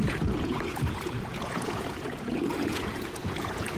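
Kayak paddling on calm water: paddle blades dipping in with soft splashes, and water dripping and trickling along the plastic hull.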